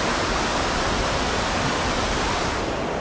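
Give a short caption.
Steady rush of water from a waterfall on the Borovniščica stream.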